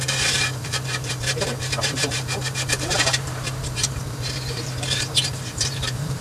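Small razor blade scraping old hardened silicone off the glass edges of an aquarium tank, in quick rasping strokes. The strokes are densest in the first half and sparser later, over a steady low hum.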